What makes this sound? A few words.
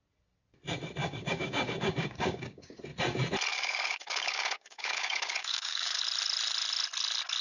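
file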